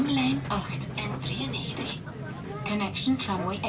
Modern Tram.
Tech Note : Olympus LS5 internal microphones.
Brussel-Hoofdstad - Bruxelles-Capitale, Région de Bruxelles-Capitale - Brussels Hoofdstedelijk Gewest, België / Belgique / Belgien, May 2022